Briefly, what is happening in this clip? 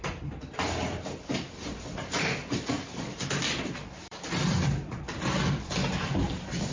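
Cardboard parcel being opened by hand: irregular scraping, tearing and rustling of tape and cardboard, with a few sharp knocks.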